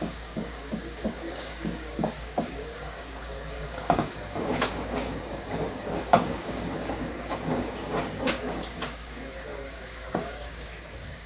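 Wooden spoon stirring broad beans and pancetta in a frying pan, giving a run of soft knocks and scrapes against the pan, busiest around the middle.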